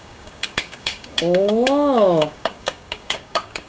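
Wire whisk clicking and tapping against the sides of a plastic mixing jug as eggs are beaten, in irregular sharp ticks a few times a second.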